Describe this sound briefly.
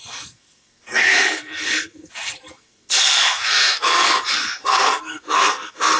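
A man breathing hard and gasping in quick, repeated breaths, some with a voiced grunt on the exhale, as he works through a long set of squats.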